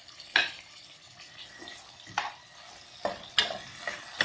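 Sliced onions frying in oil in an aluminium pressure cooker, a steady sizzle, with a metal spoon scraping and knocking against the pan several times as they are stirred.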